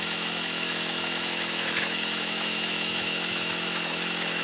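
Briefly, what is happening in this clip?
Small engine of a walk-behind rice binder running steadily.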